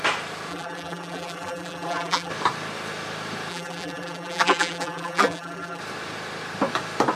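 Steady low mechanical hum with a handful of sharp knocks and clicks in small clusters.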